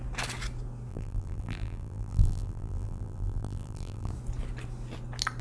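Close-miked eating of waffle fries: soft scattered crunches and mouth clicks of biting and chewing, with one low thump about two seconds in, over a steady low hum.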